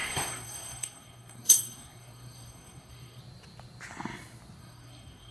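Mostly quiet, with a few faint knocks and rustles and one short, sharp click about one and a half seconds in.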